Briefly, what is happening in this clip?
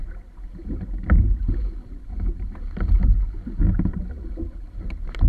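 Wooden outrigger sailing canoe (wa'apa) moving through choppy sea.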